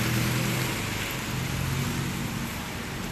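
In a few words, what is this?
engine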